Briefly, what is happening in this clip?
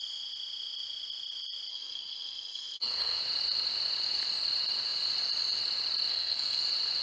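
Night chorus of crickets and other insects: steady high-pitched trilling.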